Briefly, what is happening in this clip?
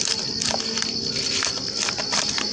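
Insects chirring in a steady high-pitched drone, with a run of sharp clicks and crinkles from a plastic instant-coffee sachet being handled.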